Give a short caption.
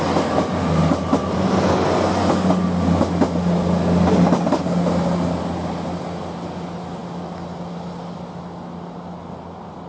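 Great Western Railway Intercity Express Train (Hitachi bi-mode unit) running past: a steady drone with a high whine and wheels clicking over rail joints.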